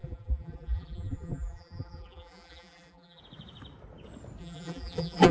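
Land Rover Series 2 door being unlatched and opened: two sharp metal clicks about half a second apart near the end. Birds chirp, and there are soft low thumps of footsteps and handling before it.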